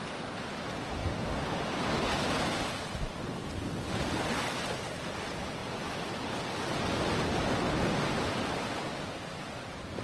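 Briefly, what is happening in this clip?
Small waves breaking and washing up on a sandy shore.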